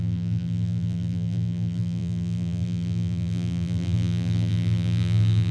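An engine running steadily: a low, even hum with a fast regular pulse.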